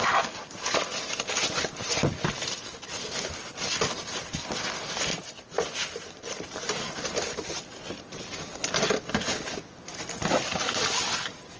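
A bag rustling and crinkling as a computer power supply is handled and drawn out of it, with a few sharp knocks along the way.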